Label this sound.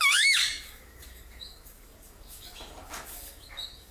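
parrot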